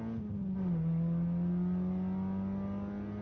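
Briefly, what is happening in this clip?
Honda Civic hatchback engine, heard from inside the cabin on track, running hard at high revs on a straight.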